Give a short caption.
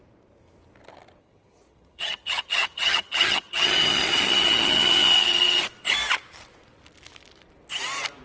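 Cordless drill with a quarter-inch bit boring a pilot hole through asphalt roof shingles into a truss.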